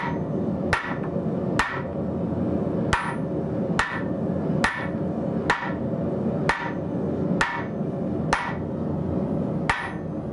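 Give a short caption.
Hand hammer striking a steel drift driven into the bore of a red-hot piece of extra heavy wall tubing on a swage block, drifting it square for a hardy tool bolster.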